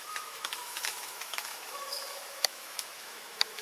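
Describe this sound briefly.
Forest ambience: scattered sharp ticks.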